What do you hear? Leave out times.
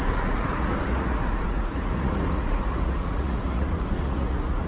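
Road traffic heard from a bicycle climbing a hill.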